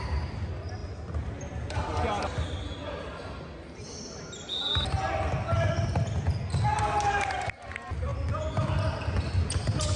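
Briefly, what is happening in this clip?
A basketball dribbled on a hardwood gym floor, with repeated bounces ringing in a large hall, over the voices of players and spectators calling out.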